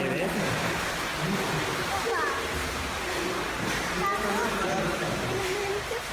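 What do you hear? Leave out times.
Water splashing as legs kick in a swimming pool from the pool edge, with indistinct voices talking throughout.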